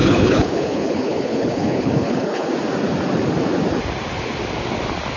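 Small waves washing up on a sandy beach, a steady rush of surf that drops suddenly in level a little under half a second in.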